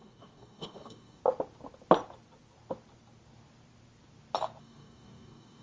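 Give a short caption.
Scattered light clicks and taps of small parts being handled.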